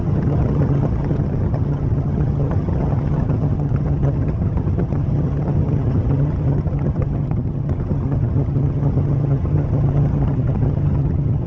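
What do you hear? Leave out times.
VAZ 2107 Lada's four-cylinder engine running under way with heavy wind noise on the microphone.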